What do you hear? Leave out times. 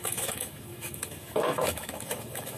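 Irregular light clicks and crackles.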